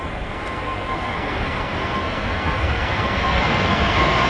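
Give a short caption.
Jet airliner's engines on a takeoff run and climb-out, growing steadily louder as it approaches.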